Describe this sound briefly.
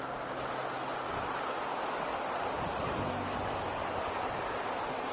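Small moorland beck rushing over stones beneath a wooden footbridge: a steady wash of running water.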